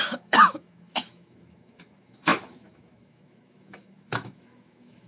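A person coughing: two loud coughs right at the start, then three more single coughs spaced over the next few seconds.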